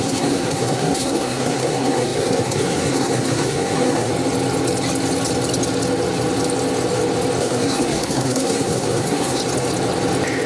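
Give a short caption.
A heavy CNC milling machine rough-milling a steel crankshaft, making a steady mechanical hum of several held tones with a hiss of cutting over it. Its loudness stays even throughout.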